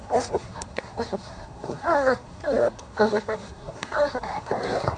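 Young mastiff puppies whimpering: a string of short, high whines, some rising and falling in pitch, one or two a second.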